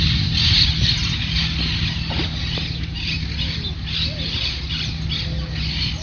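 Birds chirping, with a steady low hum underneath.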